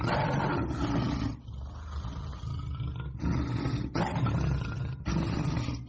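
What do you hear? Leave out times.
Lion roaring.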